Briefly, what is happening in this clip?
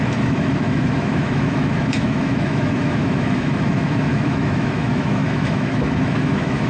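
Chef's knife slicing a tomato on a wooden cutting board.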